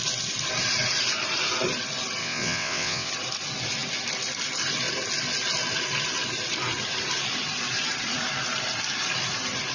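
Shark handheld vacuum running steadily, its motor and rushing air sucking up fluff, popcorn kernels and small craft bits from a carpet.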